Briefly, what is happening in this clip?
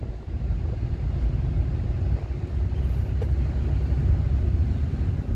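Steady low rumble of road and engine noise inside a moving Suzuki car's cabin.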